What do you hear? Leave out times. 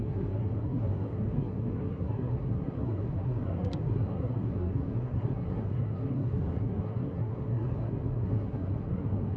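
Steady road and tyre noise with engine hum from a car cruising at motorway speed, heard inside the cabin through a dashcam.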